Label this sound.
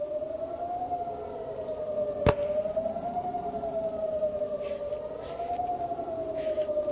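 tone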